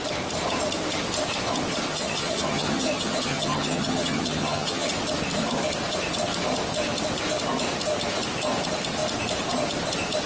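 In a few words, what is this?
clock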